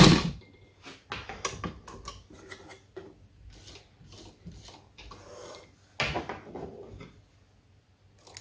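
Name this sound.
sewing machine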